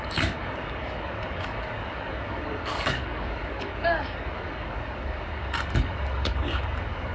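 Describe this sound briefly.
Stunt scooter clacking on a concrete patio: scattered sharp impacts of wheels, deck and bar.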